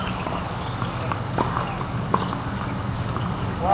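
Tennis ball struck by a racket on a serve, followed by a couple of fainter hits and bounces as the rally goes on, over steady outdoor background noise. A voice comes in near the end.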